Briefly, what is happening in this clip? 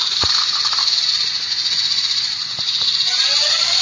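Battery-powered toy train engine's small motor and plastic gears whirring steadily on plastic track.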